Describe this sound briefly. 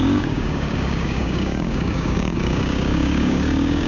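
450cc single-cylinder four-stroke dirt bike engine running under load.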